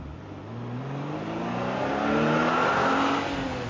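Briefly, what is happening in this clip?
A car.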